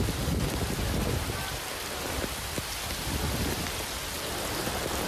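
Torrential rain pouring onto a flooded street: a steady, even hiss.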